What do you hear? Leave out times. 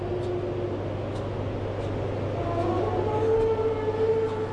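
Aquarium hall ambience.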